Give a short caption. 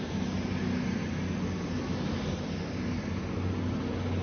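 CrossCountry Voyager diesel-electric multiple unit pulling out, its underfloor diesel engines running steadily under power.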